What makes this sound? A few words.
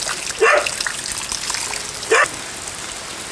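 dog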